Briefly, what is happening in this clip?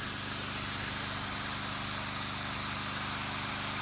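Generac 2500 PSI pressure washer's 6-horsepower Vanguard engine running steadily, with the hiss of the high-pressure spray jet blasting concrete.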